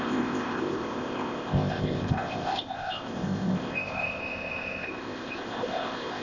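Street traffic noise of cars running and passing, with a single high-pitched toot lasting about a second, roughly four seconds in.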